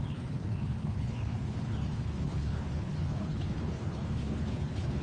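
Outdoor background noise: a steady low rumble with a few faint, short bird chirps in the first two seconds and a single sharp click about five seconds in.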